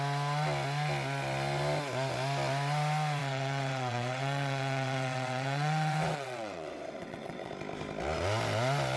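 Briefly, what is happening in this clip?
Small two-stroke chainsaw cutting through oak logs at high revs. The engine slows and picks back up several times.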